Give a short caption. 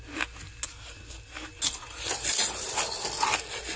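Close-up crunching of dense freezer frost, grown with a humidifier: scattered sharp crunches.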